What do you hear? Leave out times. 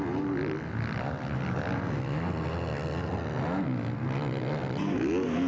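Motocross bike engines revving hard on a dirt race track, pitch climbing and dropping again and again with throttle and gear changes.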